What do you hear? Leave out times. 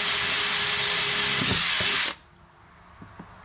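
DeWalt 20V MAX XR brushless cordless drill drilling screw holes into the fiberglass of a boat.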